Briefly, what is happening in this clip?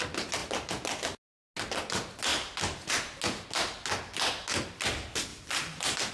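Body percussion.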